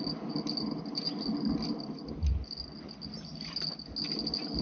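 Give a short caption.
Insects trilling steadily in one high, continuous band, with scattered faint clicks and a low background rumble.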